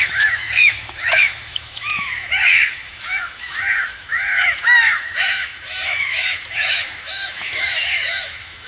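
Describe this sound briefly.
A flock of birds calling over one another: a steady chorus of many short, harsh calls.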